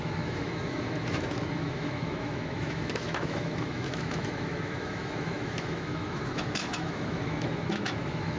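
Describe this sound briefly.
Propane-fired crawfish boiler running steadily under a pot at a rolling boil, with knocks and splashes as red potatoes and sausage are dropped and tipped in from a foil pan.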